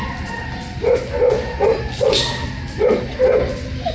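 A dog whining: a string of short, pitched whines at roughly two or three a second, starting about a second in.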